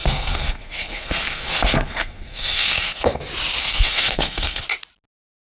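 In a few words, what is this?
bookcase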